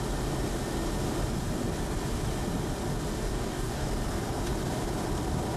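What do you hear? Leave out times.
A vehicle driving along a gravel road, with steady road and engine noise.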